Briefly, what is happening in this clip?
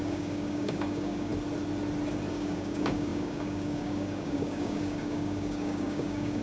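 A steady low hum, with a few faint light clicks from a metal offset spatula as chocolate ganache is spread over a cake.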